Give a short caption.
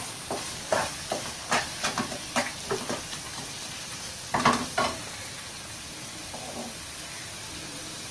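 A spatula scraping and tapping in a nonstick pan of gongura (sorrel) leaf paste, over a steady sizzle.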